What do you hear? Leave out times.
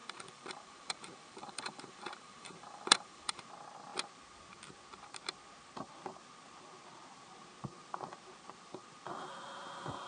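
Irregular sharp clicks and taps over a faint, steady high drone.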